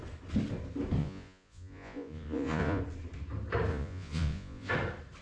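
Irregular knocks, bumps and scrapes of hands-on work, several to a second or so apart, with no speech.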